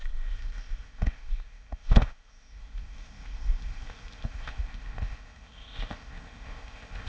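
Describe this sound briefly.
Mountain bike running fast down a dirt singletrack: tyres rumbling and crunching over the trail and wind buffeting the microphone, swelling and easing with speed. Sharp knocks and rattles come from bumps in the trail.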